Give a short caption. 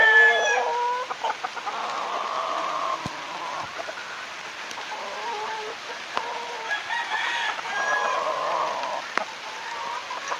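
Gamefowl roosters crowing.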